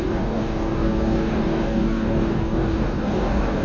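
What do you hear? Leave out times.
BMW E30's naturally aspirated M30 straight-six heard from inside the cabin under full load on track. The engine note climbs slowly through the revs and drops suddenly at each upshift, several times.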